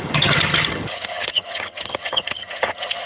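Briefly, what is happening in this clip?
Hand tools working on the cylinder head of a Subaru EJ255 engine.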